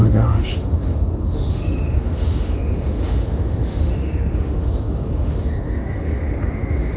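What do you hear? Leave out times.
Steady high-pitched drone of a rainforest insect chorus.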